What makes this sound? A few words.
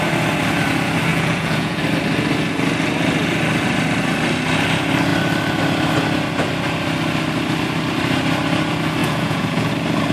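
ATV engine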